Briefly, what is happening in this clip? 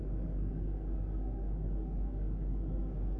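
A steady low rumble and hum, unchanging throughout.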